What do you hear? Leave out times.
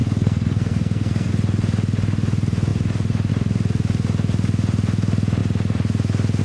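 A small motorbike with a sidecar riding through shallow floodwater: its engine runs steadily under the hiss and splash of water thrown up by the wheels.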